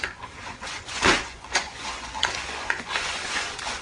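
Umbrella stroller being folded: one sharp click of the frame about a second in, then a few lighter clicks and rattles of its joints as it collapses.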